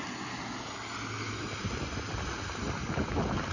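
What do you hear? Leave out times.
Wind buffeting the microphone over rushing sea water around a RIB, with the low hum of Yamaha 225 hp V6 outboard engines.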